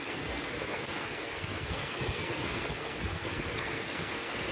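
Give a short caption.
Heavy rain pouring down in a dense, steady hiss.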